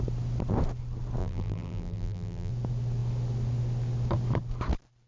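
Sleeping bloodhound puppy lightly snoring, a steady low rumble that drops away near the end. A few sharp knocks come about half a second in and again near the end.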